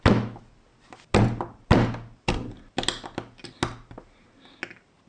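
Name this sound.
LEGO bricks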